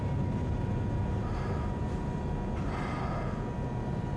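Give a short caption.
Keikyu 1500 series field-chopper-controlled electric train heard from inside the car as it brakes into a station.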